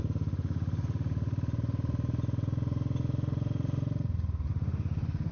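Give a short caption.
Single-cylinder Royal Enfield motorcycle engine running under way, a steady loud thumping exhaust beat heard from the rider's seat.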